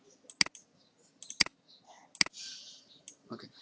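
Computer mouse button clicking a few times, sharp clicks about a second apart, while resizing spreadsheet columns.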